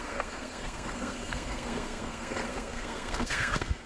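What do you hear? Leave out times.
A mountain bike rolling over a dirt trail, with wind rumbling on the microphone and scattered knocks and rattles from the bike.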